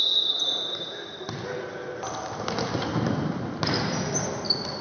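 Referee's whistle blowing one long, steady blast for the kick-off, ending about one and a half seconds in. Then futsal play on a wooden indoor court: the ball being kicked and bouncing, and trainers squeaking briefly on the floor.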